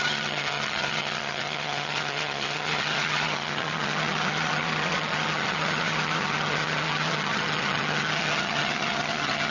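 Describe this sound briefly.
Swing blade sawmill's engine running steadily under load while cutting a log.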